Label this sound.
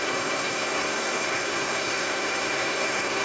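magnetic drill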